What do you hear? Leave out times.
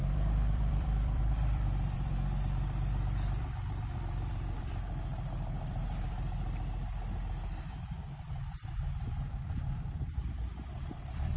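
Diesel engine of heavy construction machinery running with a steady low rumble.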